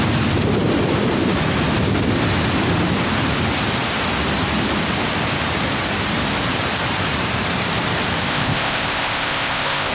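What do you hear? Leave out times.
Steady rain with several rolls of thunder.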